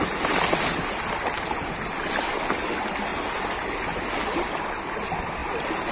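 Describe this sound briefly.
Shallow, fast-flowing river rushing steadily over its stony bed.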